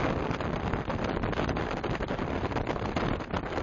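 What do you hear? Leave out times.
Steady rush of wind and tyre noise from a car moving at highway speed, heard from inside the car.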